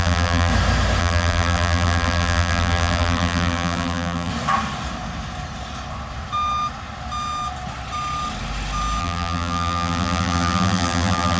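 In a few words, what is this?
road roller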